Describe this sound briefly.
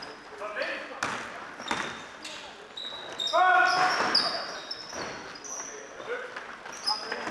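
Basketball bouncing on a sports-hall floor with repeated knocks, sneakers squeaking and players calling out, echoing in the hall.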